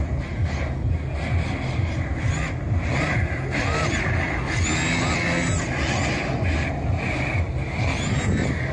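Electric motors of RC drift cars whining. The pitch rises and falls over and over as they throttle up and off through the course, with more than one car running at once.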